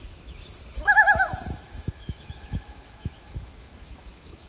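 Common loon calling across a still lake: a short quavering call about a second in that trails off into a long fading note. Soft low thumps recur underneath, and a faint high songbird trill comes near the end.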